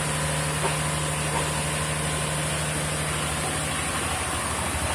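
Steady hum of running mill machinery in a small sugarcane-crushing plant, with a low steady tone that drops away about four seconds in.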